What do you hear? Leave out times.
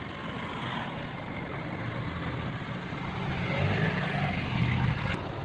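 City road traffic.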